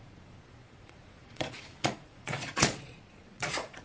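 Tarot cards being handled and drawn from the deck: a quick series of short card flicks and rustles, starting about one and a half seconds in.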